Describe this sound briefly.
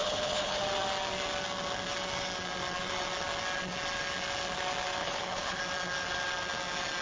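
Angle grinder with a thin metal-cutting disc running steadily while cutting through an aluminium panel, a constant high whine over a harsh grinding hiss.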